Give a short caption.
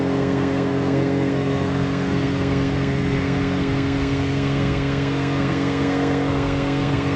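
Outboard motor on a small inflatable speedboat running at a steady speed, its note holding even.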